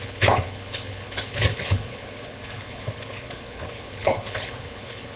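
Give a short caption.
Chef's knife cutting cabbage on a wooden cutting board: a handful of scattered knife strikes on the board.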